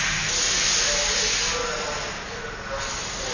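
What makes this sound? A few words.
PVC pipe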